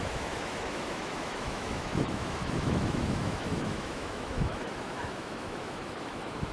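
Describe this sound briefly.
Brúarfoss waterfall and its cascading river rushing, a steady, full-spectrum water noise, with occasional low rumbling surges.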